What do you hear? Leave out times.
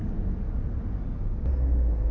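City road traffic: buses and cars passing with a steady rumble.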